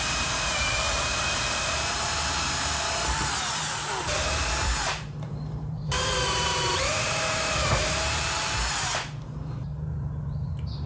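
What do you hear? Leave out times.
Cordless electric screwdriver driving screws into a plastic tub's base.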